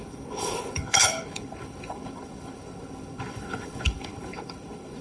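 A forkful of spicy noodles sucked into the mouth with a short, loud slurp about a second in, then quiet chewing with small mouth clicks. A soft low thump comes near the end.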